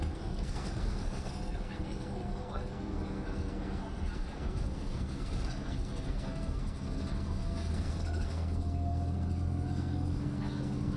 Sound effects > Vehicles
2007 New Flyer D40LFR Transit Bus #1 (MiWay 0729)
I recorded the engine and transmission sounds when riding the Mississauga Transit/MiWay buses. This is a recording of a 2007 New Flyer D40LFR transit bus, equipped with a Cummins ISL I6 diesel engine and Voith D864.5 4-speed automatic transmission. This bus was retired from service in 2025.
transit, flyer, voith, d40lf, engine, truck, mississauga, isl, miway